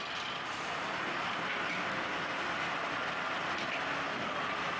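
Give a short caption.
Heavy diesel engine running steadily under load, with a few faint knocks over it.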